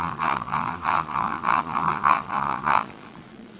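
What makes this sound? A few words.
glass pen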